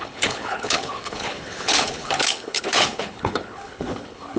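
Several sharp knocks and clacks of hard objects, unevenly spaced: one at the start, then five more close together from about two seconds in.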